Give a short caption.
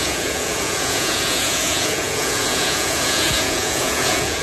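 Handheld hair dryer blowing a steady rush of air.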